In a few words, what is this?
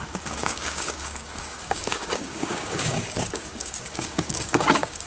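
footsteps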